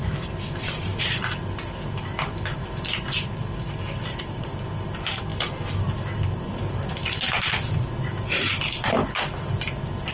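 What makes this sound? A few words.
paper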